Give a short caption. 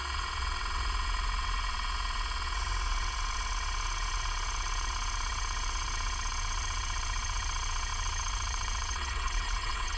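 Kalok KL3100 hard drive's stepper motor moving the heads during seek tests, over the steady hum of the spindle.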